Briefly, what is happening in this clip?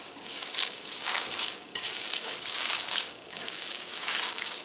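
Hands kneading raw ground bison and sausage meatloaf mixture in a glass bowl: a wet squishing that swells and fades in uneven surges as the meat is squeezed and turned.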